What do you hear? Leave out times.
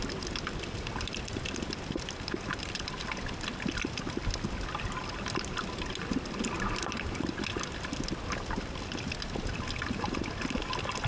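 Underwater water noise, a steady gurgling swish, with many scattered sharp clicks and crackles.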